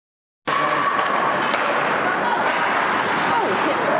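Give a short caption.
Live ice-hockey rink audio: spectators' voices shouting over the noise of play, with an occasional sharp knock.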